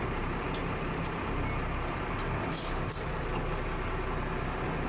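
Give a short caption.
Caterpillar 3116 diesel engine of a 1996 Stewart & Stevenson M1078 LMTV army truck running steadily under way, heard from inside the cab, with a few brief hisses and clicks.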